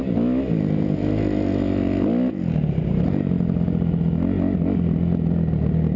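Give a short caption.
Dirt bike engine running loud and close to the microphone, its revs rising and falling through the turns.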